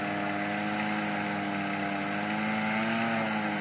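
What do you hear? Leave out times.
Engine-driven paddock vacuum and the Walker ride-on mower towing it, running steadily with a constant drone.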